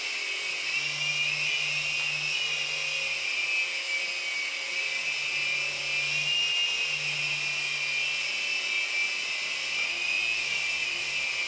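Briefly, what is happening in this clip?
Small electric RC helicopter flying: a steady high-pitched whine from its electric motors and rotors, its pitch wavering as the throttle changes.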